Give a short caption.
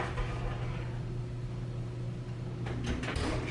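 Metal cake pans knocking and sliding on an oven's wire rack, a few sharp clicks.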